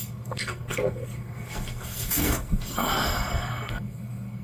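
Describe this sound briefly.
Scattered light clicks and taps of a small screwdriver against the die-cast metal frame and parts of a cap gun.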